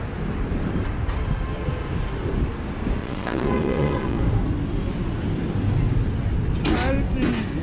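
Busy city street: a steady low rumble of passing traffic, with passers-by's voices briefly near the end.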